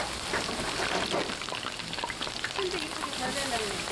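Battered food deep-frying in a large vat of hot oil: a steady, dense sizzle with many small crackling pops.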